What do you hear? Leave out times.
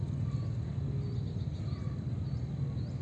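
Outdoor natural ambience.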